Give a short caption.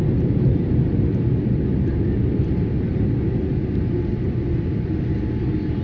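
Cabin sound of a Boeing 787 Dreamliner on its landing roll.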